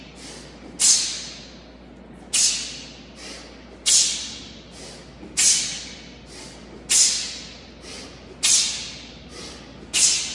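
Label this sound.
breathing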